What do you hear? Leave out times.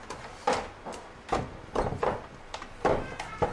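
Someone rummaging in a kitchen cabinet.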